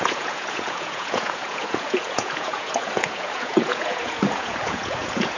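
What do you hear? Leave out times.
Shallow creek running over a gravel bed, a steady rush of water.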